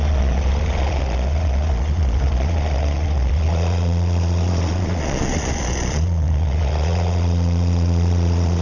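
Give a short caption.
John Deere 6920 tractor's six-cylinder diesel engine running under way.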